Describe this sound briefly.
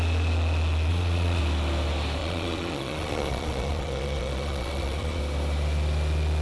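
BMW K1100LT motorcycle's inline four-cylinder engine running while the bike is ridden along a road, its pitch and loudness rising and falling with the throttle, easing off a few times.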